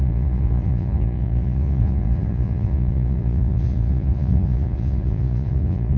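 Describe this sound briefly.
Moving train heard from inside the carriage: a steady low rumble of wheels on rail, with occasional faint clicks.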